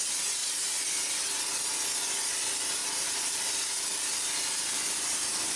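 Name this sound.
steam cleaner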